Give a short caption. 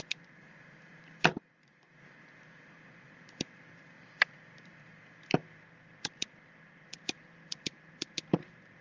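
Computer mouse clicking at an irregular pace, about twenty clicks, some in quick double clicks, over a steady low hum and hiss.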